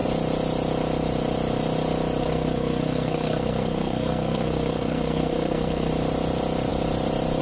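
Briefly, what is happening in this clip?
Small gasoline engine aboard an outrigger fishing boat running steadily at a constant speed, a continuous even hum with no change in pitch.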